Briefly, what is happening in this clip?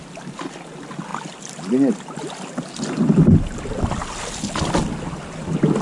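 Inflatable PVC boat moving into a shallow rocky riffle: water rippling and splashing against the hull, with scattered knocks, scrapes and short squeaks.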